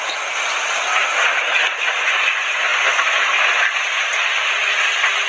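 A Caterpillar mining haul truck running, heard as a steady, even rush of noise with little deep rumble. It cuts in suddenly and cuts off suddenly just before the end.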